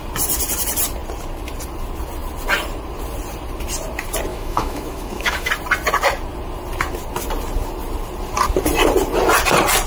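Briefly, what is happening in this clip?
Unboxing handling noise from a GPD Duo laptop and its box: scattered scrapes, rubs and light taps as the device is lifted and turned over.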